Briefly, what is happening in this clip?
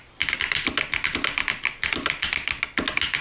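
Fast, continuous typing on a Keychron V1 Max mechanical keyboard with Gateron Jupiter Red linear switches and OEM-profile keycaps, fitted in a 3D-printed case: a dense run of key clacks.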